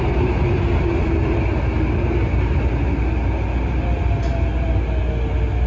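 Tokyo Metro 15000 series train braking into a station, heard inside the car: the Mitsubishi IGBT VVVF inverter and traction motors whine in slowly falling tones over the rumble of the wheels, a second, higher falling whine starting about halfway through.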